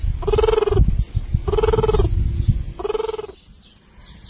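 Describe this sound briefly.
Male tortoise grunting during mating.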